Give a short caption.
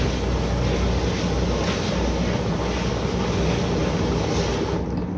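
Oil drilling rig machinery running loudly: a steady low engine hum under a broad rushing noise.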